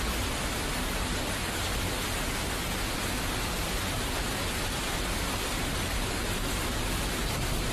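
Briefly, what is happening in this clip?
Tropical cyclone wind and heavy driving rain, making a loud, steady, even hiss without gusts or breaks.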